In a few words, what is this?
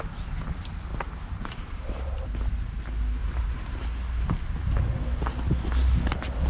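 footsteps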